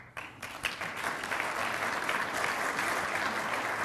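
Audience applauding: a few scattered claps at first, swelling within about a second into steady applause.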